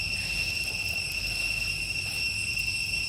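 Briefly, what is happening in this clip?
Steady high-pitched droning of insects, one unbroken tone that holds level, over a low rumble.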